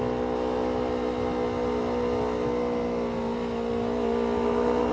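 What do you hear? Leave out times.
Yamaha MT-25 parallel-twin engine running through an R9 H2 full-titanium aftermarket exhaust.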